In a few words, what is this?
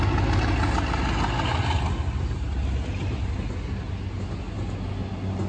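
diesel locomotive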